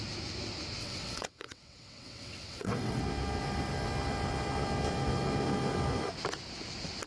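A small camera zoom motor whining steadily for about three and a half seconds, starting a little past the middle. A sharp click comes about a second in and further clicks near the end, over a faint high insect buzz at the start.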